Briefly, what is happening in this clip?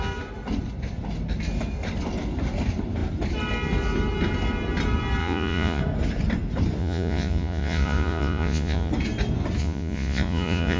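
Escanaba & Lake Superior freight locomotive's horn sounding the grade-crossing pattern of long, long, short, long over the steady rumble and clatter of the rolling train. This is the standard warning for a train approaching a road crossing.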